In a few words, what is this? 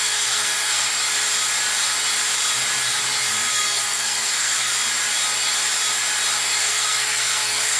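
rotary tool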